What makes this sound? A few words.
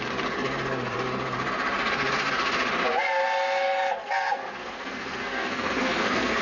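steam locomotive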